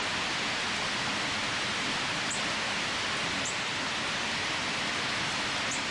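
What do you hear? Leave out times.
Heavy rain pouring steadily, a dense even hiss, with a few brief high chirps from birds now and then.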